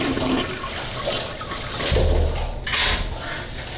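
Toilet flushing in a restroom stall: a steady rush of water, with a deeper surge starting about two seconds in.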